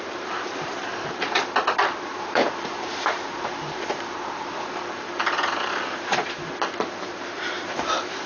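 Light, irregular taps and clicks on a wooden tabletop, with a quick cluster of them about one and a half to two seconds in and the sharpest tap about two and a half seconds in.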